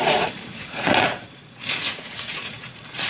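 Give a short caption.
A thin plastic bag crinkling and rustling as thick, wet bait dough is spooned into it, with a spoon scraping and knocking against a plastic basin. The sounds come in irregular bursts with a few sharp clicks.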